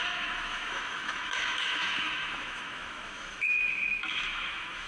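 Ice hockey rink sounds: a steady scraping hiss of skates on the ice with a few sharp clacks of sticks and puck. A single short referee's whistle blast just past halfway is the loudest sound.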